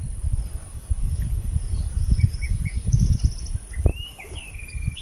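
Wind buffeting the microphone in low, uneven gusts, with birds calling over it: a few short chirps and a quick trill, then several slurred whistled notes in the second half. A steady high insect drone runs beneath.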